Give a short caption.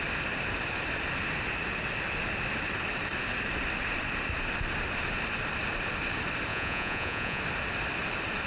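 Steady rushing of a trout stream riffle, fast water running over rocks, with a few soft low bumps along the way.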